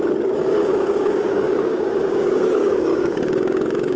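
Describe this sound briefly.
Go-kart engine running hard, heard on board the kart, holding a steady high note.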